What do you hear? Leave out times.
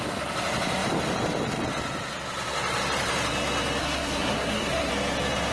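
John Deere 9300T track tractor's six-cylinder turbo diesel running steadily.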